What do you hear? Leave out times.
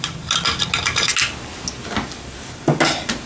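Adjustable hand reamer being turned by hand through a bushing bore in a Harley-Davidson Evolution engine case: a fast, fine ticking and scraping of metal on metal as the blades cut.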